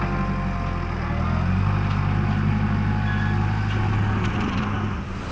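Tractor engine running steadily, its pitch rising as it revs up about one and a half seconds in. Near the end a louder, even hiss takes over.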